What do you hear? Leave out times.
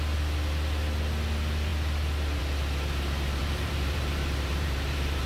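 Light airplane's piston engine and propeller droning steadily, heard from inside the cockpit.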